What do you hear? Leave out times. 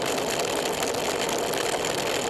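Steady rush of wind and road noise on a Contour action camera's microphone, carried along at riding speed in a pack of road bikes, unchanging throughout.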